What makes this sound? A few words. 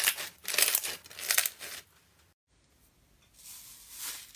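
slime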